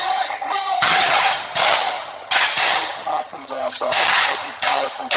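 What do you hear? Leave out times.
Blank gunfire in a reenacted firefight: a string of sharp shots at irregular spacing, some in quick runs, with men's voices shouting between them.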